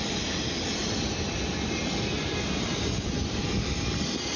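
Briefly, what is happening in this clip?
Steady, loud roar of jet aircraft turbines with a thin whining tone held through it.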